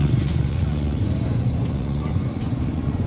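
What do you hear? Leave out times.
A small engine running, a low even drone that gradually fades.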